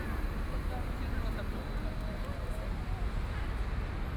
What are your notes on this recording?
From the street to go into the shopping center, Traffic Sound, Crowd, Binaural recording, Zoom H6+ Soundman OKM II